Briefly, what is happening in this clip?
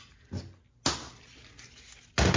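Irregular metal clicks, taps and knocks from a hand tool working in a bore of a TH350 aluminium valve body casting and the casting being handled on the bench.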